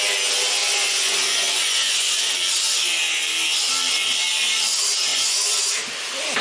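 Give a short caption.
Angle grinder with a cut-off wheel cutting through a steel tube, running steadily under load with its pitch wavering as the wheel bites.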